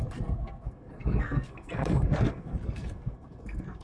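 Car driving on an unpaved sandy road, heard from inside the cabin: a low road rumble that swells and fades, with irregular knocks as the car goes over bumps.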